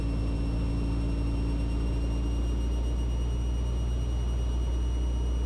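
Steady low drone of a Mooney M20E's four-cylinder Lycoming engine heard inside the cabin during the landing rollout, with no sharp knocks or changes.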